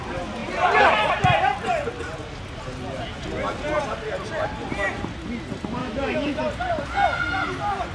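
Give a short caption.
Voices of footballers and spectators calling and shouting across an outdoor pitch during play, with a few sharp thumps of the ball being kicked.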